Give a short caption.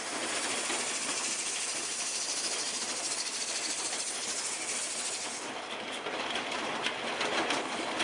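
80-grit sandpaper held against the inside of a wooden bowl turning on a wood lathe.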